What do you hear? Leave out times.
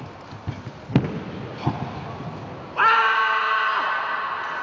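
A few sharp thumps of feet stamping and landing on the competition carpet.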